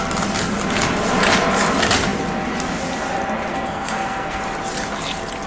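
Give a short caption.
Fillet knife cutting and scraping along a lingcod on a stainless steel table, with a few sharp knocks, over a steady background hiss.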